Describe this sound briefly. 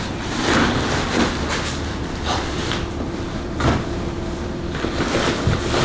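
Hollow plastic ball-pit balls clacking and knocking together in irregular bursts, with rustling of a nylon pop-up play tent as a toddler moves among them.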